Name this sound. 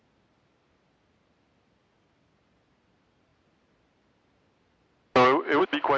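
intercom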